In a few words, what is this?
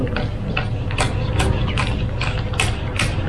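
banknotes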